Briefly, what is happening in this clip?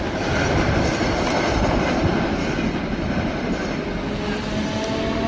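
A locomotive-hauled express passenger train running through the station on the far line, with heavy wheel and rail noise.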